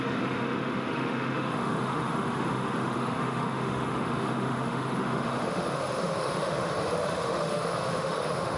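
Jet engines of a large military aircraft running on the ground, a steady dense noise. A thin high-pitched whine comes in about five and a half seconds in.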